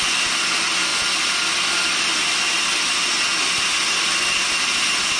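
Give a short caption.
Band sawmill running: steady machine noise with an even high-pitched whine.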